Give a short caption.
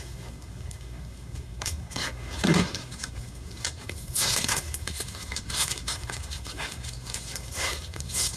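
Blue painter's tape being pulled off, torn and wrapped around straps, with intermittent ripping and crinkling and scattered sharp clicks and taps.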